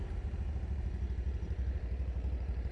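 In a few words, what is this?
lawn mower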